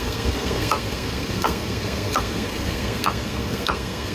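Kitchen knife chopping hot green peppers on a wooden cutting board: about seven sharp knocks of the blade hitting the board, one roughly every two-thirds of a second.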